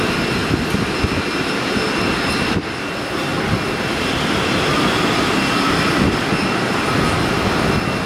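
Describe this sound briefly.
Jet engines of a Boeing 787-9 Dreamliner (Rolls-Royce Trent 1000s) running through landing approach, touchdown and rollout: a loud, steady rush with high whining fan tones.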